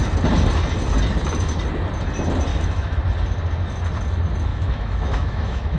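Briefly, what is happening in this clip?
Express passenger train running at about 130 km/h, heard from on board.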